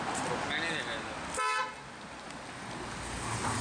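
A car horn gives one short toot about one and a half seconds in, over street noise and voices. Near the end a low engine rumble swells as the Porsche 911 GT3's flat-six comes up close.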